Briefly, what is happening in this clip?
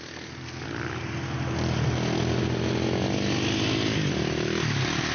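Dirt bike engine revving hard as the bike laps a track, its pitch climbing and falling again and again as it accelerates and backs off, growing louder and fainter as it comes near and goes away.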